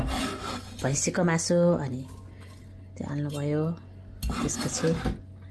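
Sliced tomatoes scraped off a plastic cutting board and dropped into a metal cooking pot, with knocks and kitchen clatter, under intermittent talking.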